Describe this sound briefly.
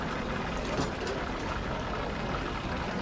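Deep-frying oil bubbling and sizzling steadily in a stockpot on a gas burner, the oil at about 190 °C for the final crisping of a pig's head.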